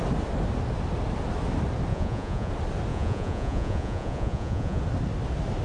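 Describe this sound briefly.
Steady road and tyre rumble of a car driving, mixed with wind noise on the microphone.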